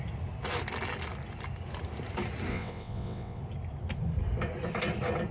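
Greased outer wheel bearing being worked onto a rock picker's wheel hub by hand: faint rustling of its plastic wrap at first, then scattered small metal clicks and knocks as it seats, the loudest about halfway through and again near four and a half seconds in.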